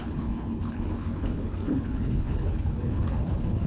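A fishing boat's engine running steadily with a low drone, under people's voices talking in the background.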